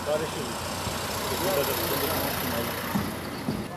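A car driving slowly out past the microphone, its engine running at low speed, with a hiss of tyres that swells through the middle and eases off near the end.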